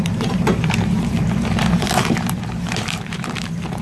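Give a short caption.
Hands crinkling and tearing open a plastic FedEx Express Large mailer bag: irregular crackling with a few sharper rips. A steady low hum runs underneath.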